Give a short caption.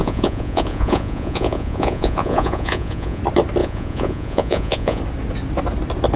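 Irregular small clicks and clinks of loose metal screws and wheel parts being handled while assembling an RC crawler's beadlock wheel and tire.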